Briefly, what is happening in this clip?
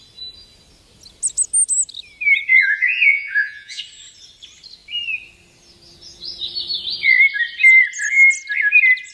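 Wild birds singing.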